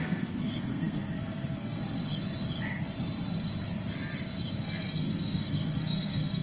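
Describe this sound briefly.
Outdoor background.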